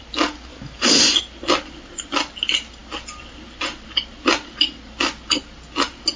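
Close-miked chewing of ramyeon noodles, with scattered small clicks and taps as wooden chopsticks work the noodles in the bowl, and one longer noisy sound about a second in.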